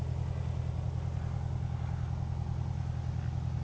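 200 hp Lycoming IO-360-C1C four-cylinder aircraft engine running steadily on the ground at low power, with a rapid, even exhaust pulse and propeller beat.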